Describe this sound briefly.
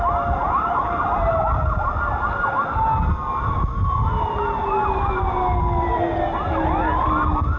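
Several emergency sirens sounding at once.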